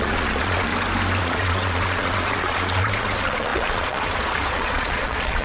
Kupiškis, Lithuania, at the river
Just standing at the river